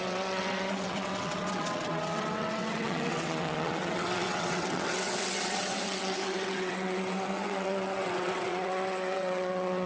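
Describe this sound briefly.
Four-cylinder Pony Stock race car engines running at steady, moderate revs, several engine notes overlapping and slowly rising and falling in pitch.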